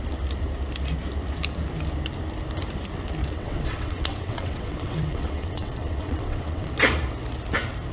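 Charcoal fire burning in a steel grill's firebox: a steady low rush with scattered crackles and pops, two louder pops near the end.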